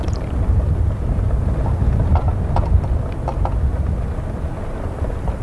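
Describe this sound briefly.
Wind rumbling on the microphone across open ground, a steady low buffeting.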